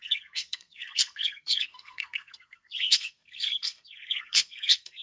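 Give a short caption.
Budgerigar warbling: a steady, busy stream of chirps, chatter and squawks.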